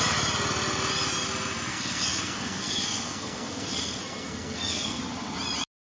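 A motor vehicle's engine running close by, a steady low hum that is loudest at the start and slowly eases off. Over it, from the middle on, a string of short high chirping calls comes about twice a second, and the sound cuts off abruptly near the end.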